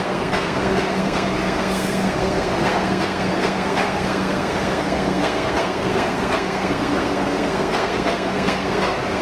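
New York City subway train running alongside the platform in the station: steady rumble with a humming drone and repeated clacks of the wheels over the rail joints.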